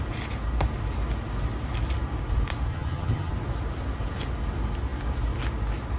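Clear plastic binder pocket pages and card sleeves rustling and crinkling as sleeved photocards are handled and slid into the pockets, with a few light sharp clicks and taps.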